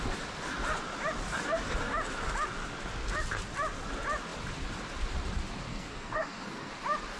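Hunting dog barking and yelping in quick bursts of short, high, repeated yelps, with a short pause midway.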